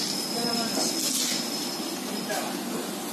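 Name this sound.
water spray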